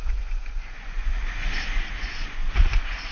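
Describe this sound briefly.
Wind buffeting the action camera's microphone, with the crunch and rattle of mountain-bike tyres rolling fast over a gravel track.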